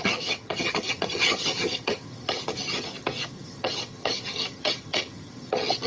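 Chalk writing on a chalkboard: scratchy strokes broken by sharp taps as the chalk strikes the board, about two taps a second.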